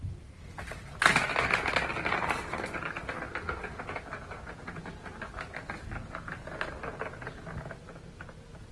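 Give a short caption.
A ball rattling fast around the plastic track of a cat's circuit toy.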